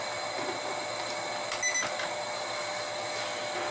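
Steady faint electrical hiss and hum from the bench setup, with one short click about two seconds in as the transformer's mains plug goes into the power strip.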